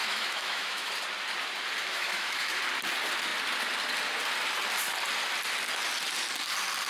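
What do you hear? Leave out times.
Model train running on the layout's track.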